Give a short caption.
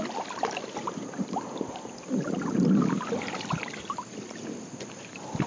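River water splashing and trickling as a gill net is worked through the water.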